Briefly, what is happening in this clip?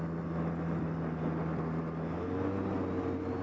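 ATV engine running while riding.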